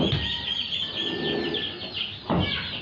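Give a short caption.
Chickens clucking and cheeping steadily. Now and then come sharp metallic clinks of tools and bearing parts being handled.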